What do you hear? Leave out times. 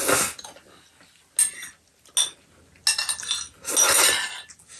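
Metal spoon clinking against a ceramic bowl, dozens of short light clinks at an irregular pace, mixed with a few longer eating sounds.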